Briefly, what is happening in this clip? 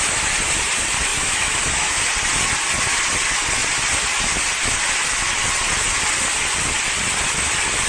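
Vertical high-speed film slitting machine running: a steady, even hiss and whir that holds one level throughout.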